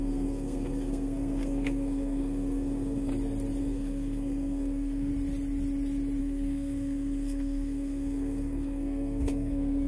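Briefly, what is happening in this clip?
Steady mechanical hum of a longline fishing boat's machinery, including its hydraulic line hauler, as a rope longline is hauled in, holding one even pitch throughout, with a few faint clicks.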